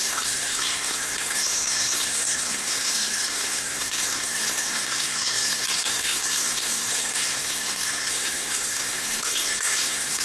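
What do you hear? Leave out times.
Bacon, black pudding and eggy bread frying in hot fat in a carbon steel pan: a steady sizzle with many small crackles and spits.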